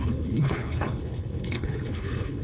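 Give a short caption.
Small metal clicks and taps of hardware being fitted by hand onto the terminal studs of a car-audio fuse block.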